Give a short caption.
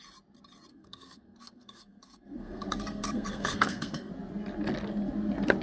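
Utensils and dishes clinking and clattering.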